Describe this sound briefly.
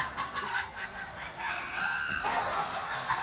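A person giggling and laughing in quick, repeated bursts.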